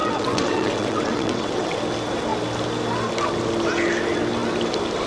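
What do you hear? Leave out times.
Outdoor city background: a steady low hum with a few faint short chirps.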